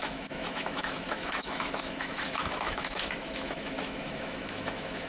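Light, irregular clicks and taps of fishing lures and tackle being handled and rummaged through by hand, most of them in the middle of the stretch.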